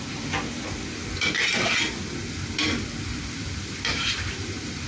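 Sesame-coated sweet potato balls deep-frying in hot oil, a steady sizzle, while a perforated steel skimmer turns them and clinks against the metal pan. There is a cluster of clinks about one and a half seconds in, a single sharp clink near three seconds and a lighter one at about four seconds.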